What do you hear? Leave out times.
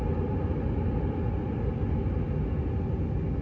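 Steady cabin noise of an Airbus A319-132 climbing after takeoff, heard from a window seat over the wing: a deep, even drone from its IAE V2500 turbofan engines with a faint steady whine above it.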